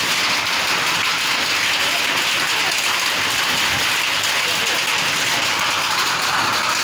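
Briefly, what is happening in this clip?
Hailstorm with rain: hailstones and rain pelting down on bare earth and grass in a dense, steady patter.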